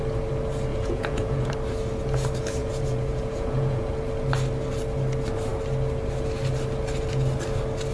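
A sheet of origami paper rustling and crackling faintly as hands crease and shape it, with scattered sharp crinkles, the sharpest about halfway through. A faint steady hum runs underneath.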